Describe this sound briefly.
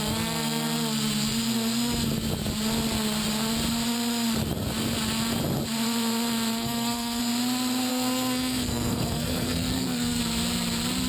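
Quadcopter's electric motors and propellers whining steadily, heard through the camera mounted on the craft, the pitch wavering as the throttle changes. About three bursts of rushing noise pass over it.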